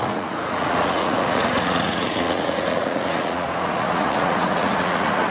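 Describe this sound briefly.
Scania V8 truck engines with loud Tsagas aftermarket exhausts running and driving past, a steady loud exhaust note in several back-to-back clips that change abruptly where they are cut together.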